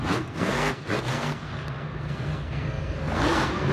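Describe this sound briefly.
Monster truck's supercharged V8 engine revving hard over and over during a freestyle run, its pitch rising and falling with each burst of throttle, cut through by sharp cracks.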